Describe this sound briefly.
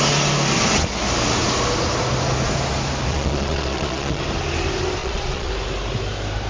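A double-decker bus drives past close by, its engine running with a low hum over the noise of its tyres on the road.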